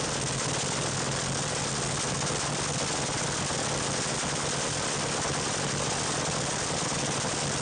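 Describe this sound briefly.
Dragster engine running loud and steady through open exhaust pipes.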